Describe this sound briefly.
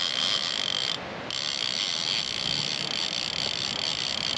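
Fishing reel clicker ratcheting fast in two bursts.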